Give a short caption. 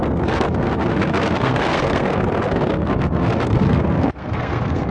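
Wind blowing hard across a phone's microphone on an exposed hilltop: a loud, steady rushing noise without let-up.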